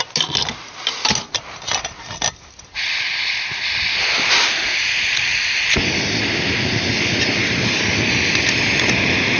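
Clicks and knocks as a gas canister is screwed onto a backpacking stove burner. About a third of the way in, a steady hiss of escaping gas begins. A sharp click follows later, and then a steady low rush joins the hiss as the Jetboil stove's burner is lit and runs.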